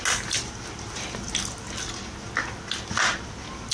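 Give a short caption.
Eating rice and rohu fish curry by hand.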